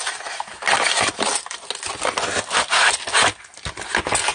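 Handling noise as a boxed set of paint tubes in a plastic tray is pulled out and moved about: irregular rustling and scraping with small sharp clicks and knocks.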